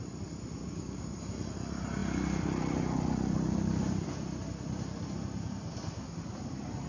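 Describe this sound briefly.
A motor vehicle passing.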